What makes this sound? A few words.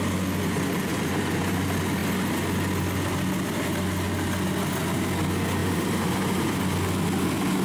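combine harvester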